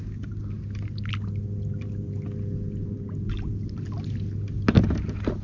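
Small splashes and trickling water as a hand dips in the shallow water beside a kayak, over a steady low hum, with a single knock about five seconds in.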